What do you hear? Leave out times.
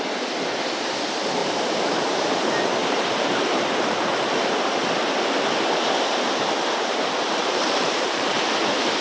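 Heavy sea swell breaking on the beach.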